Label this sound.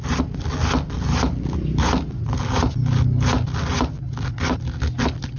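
knife chopping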